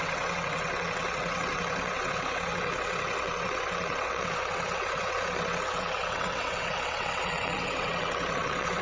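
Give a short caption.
Massey Ferguson 7250 DI tractor's three-cylinder diesel engine running steadily under load while it pulls a cultivator through hard soil.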